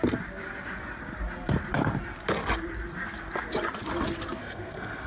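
A few sharp knocks and thuds of a black plastic basin being set down and handled on a concrete floor, the loudest pair about two seconds in.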